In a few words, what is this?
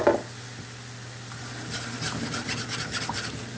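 whisk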